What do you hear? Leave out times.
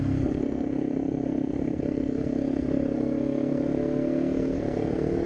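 2022 Kawasaki Ninja 400's parallel-twin engine accelerating through the gears.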